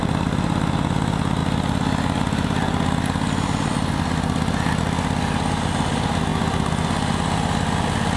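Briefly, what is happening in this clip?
Engines running steadily: the Dingo K9-3 mini skid steer loader beside the hydraulic concrete mixer, which is driven off a Ford 550 backhoe while concrete pours into the loader's bucket.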